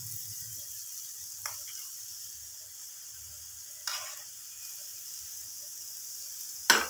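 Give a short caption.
Hot oil sizzling steadily as balls of urad dal batter deep-fry into bhalle, with a few sharp clicks.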